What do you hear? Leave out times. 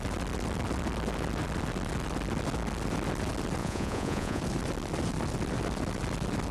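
Ultralight aircraft in flight: steady engine drone mixed with heavy wind rushing over the microphone, unchanging throughout.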